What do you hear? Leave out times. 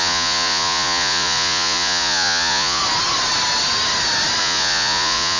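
Tiny whoop FPV drone's motors and propellers, heard close from its onboard camera: a loud steady whine over a rushing hiss, the pitch dipping and rising slightly as the throttle changes.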